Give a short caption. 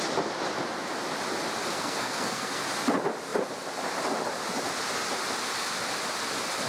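Heavy downpour pouring steadily onto a flooded street, a constant hiss of rain.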